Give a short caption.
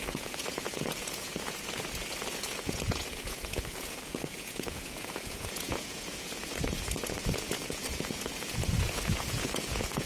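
Steady rain falling, with many separate raindrop impacts.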